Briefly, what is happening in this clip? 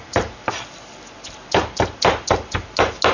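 Kitchen knife chopping raw chicken meat into mince on a plastic cutting board.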